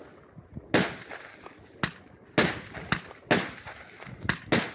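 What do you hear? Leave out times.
Aerial fireworks bursting overhead.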